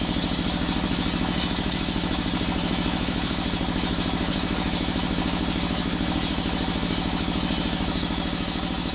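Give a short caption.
Stationary single-cylinder diesel engine running steadily, driving a circular saw blade that rips lengthwise through coconut-wood beams, a continuous high cutting hiss over the engine's even beat.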